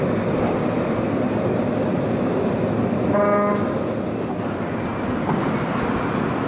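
A single short horn toot about halfway through, under a steady background of outdoor noise.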